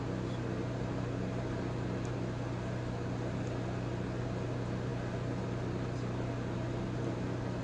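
Steady low hum over an even hiss, unchanging throughout, with a few faint ticks.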